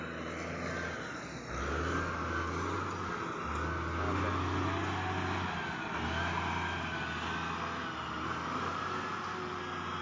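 SDLG wheel loader's diesel engine running as the machine works the ground, a low drone that swells and eases every few seconds, with a wavering high whine above it.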